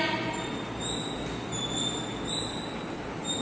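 Chalk squeaking and scratching on a blackboard as numerals are written, giving a series of short, high squeaks.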